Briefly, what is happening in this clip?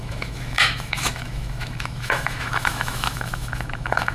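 Clear plastic blister packaging crinkling and crackling as it is worked open by hand, in irregular snaps.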